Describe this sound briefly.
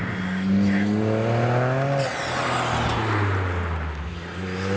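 Toyota GR Yaris 1.6-litre turbocharged three-cylinder engine pulling hard through the gears, running through an Eventuri carbon intake and a Bastuck non-resonated, non-valved exhaust with the particulate filter removed. The engine note climbs with each pull and drops at each upshift, over and over.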